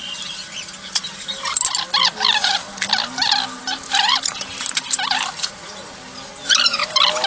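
A flat chisel working a small wooden chain link, giving sharp clicks, twice loudly in the first two seconds. Repeated high chirping calls that rise and fall run under it.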